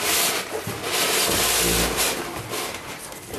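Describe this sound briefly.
Cardboard box flaps and foam packing rustling, rubbing and scraping in irregular bursts as hands dig into the box and lift out a packed speaker.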